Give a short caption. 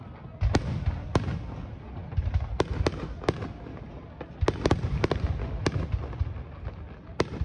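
Aerial firework shells bursting in quick succession, a dense barrage of booms and sharp bangs with a deep rumble under them.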